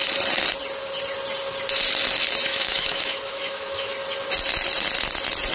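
Stick-welding arc crackling in three short tack welds, each a little over a second long, joining a steel hinge to a round steel pipe. A steady hum carries on in the pauses between them.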